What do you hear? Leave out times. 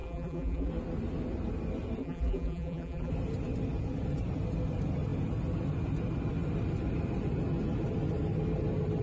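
Combine harvester's engine and threshing machinery running with a steady drone, heard from inside the cab.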